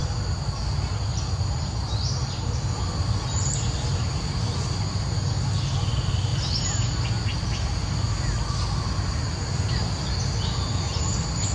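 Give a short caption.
Outdoor ambience: a steady high drone of insects, with scattered short chirps over a constant low rumble.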